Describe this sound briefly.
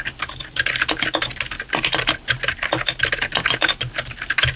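Typing test on a mechanical keyboard with Akko Penguin silent tactile switches, Maxkey SA-profile ABS double-shot keycaps, an FR4 plate and a Tofu60 aluminium case.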